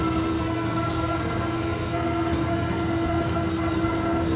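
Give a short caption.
IMT 533 tractor's three-cylinder diesel running steadily under load while its PTO drives a Panex AGM flail mulcher shredding the orchard grass: a constant drone with a steady high whine over it.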